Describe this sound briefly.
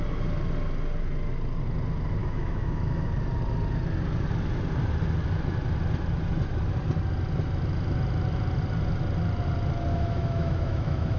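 Cockpit noise of a Cessna Citation II's twin Pratt & Whitney JT15D turbofans and airframe during the landing rollout: a loud, steady low rumble, with a whine that falls slowly in pitch as the engines spool down and the jet slows on the runway.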